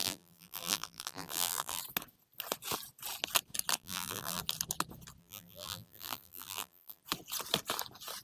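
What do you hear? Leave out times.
Black plastic wrapping on a parcel crinkling and crackling as it is torn and pulled off by hand, in irregular bursts.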